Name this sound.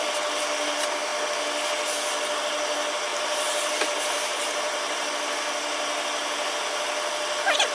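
hiss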